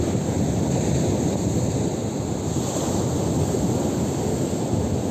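Ocean surf breaking and washing up a sand beach as a steady rush, with wind buffeting the microphone.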